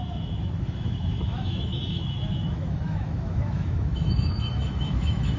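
Busy street noise: motorcycle and traffic engines under a heavy low rumble, with voices in the crowd. A high steady horn-like tone sounds for about the first half and again near the end.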